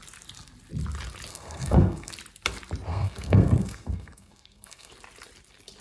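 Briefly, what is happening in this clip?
Thick slime being kneaded and stretched by hand.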